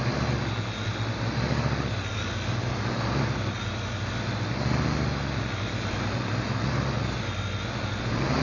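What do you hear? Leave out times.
Parrot AR.Drone quadcopter's four electric motors and propellers whirring in flight, heard up close from a camera mounted on the drone.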